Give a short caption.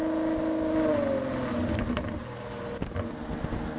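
Ferrari FF's V12 running through a Tubi Style exhaust while driving. The note holds steady pitches that step and glide up and down several times, with a few short, louder, brighter stretches under harder throttle.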